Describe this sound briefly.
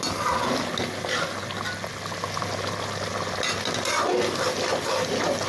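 Chicken and tomatoes sizzling in a metal karahi on high flame, while a slotted metal spatula stirs, scrapes and taps against the pan.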